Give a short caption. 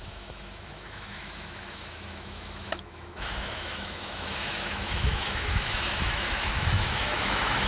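Water spraying from a garden hose's pistol-grip nozzle onto the soil and leaves of potted plants.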